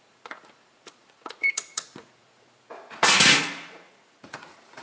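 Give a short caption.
Button presses on a GE oven's touch control panel: a short beep as Bake is pressed, a fast run of clicks while the temperature is set to 400, and another beep.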